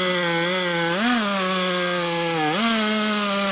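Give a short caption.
Two-stroke petrol chainsaw in a chainsaw-mill frame running at high revs while ripping a log lengthwise into a plank. The engine note wavers as it loads up in the cut.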